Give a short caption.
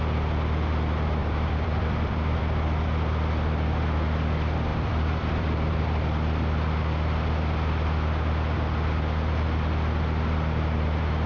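Light aircraft's engine and propeller running steadily in cruise, heard inside the cabin: a constant low hum with an even rushing hiss over it.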